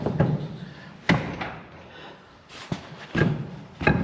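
Knocks and thumps of a heavy steel truck wheel and tire being worked onto its hub by hand: a sharp knock about a second in, then a few more clunks toward the end.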